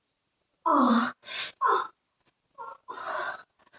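A woman's short pained cries and sighs as her long hair is pulled, four or so in quick succession, with a sharp breathy gasp among them.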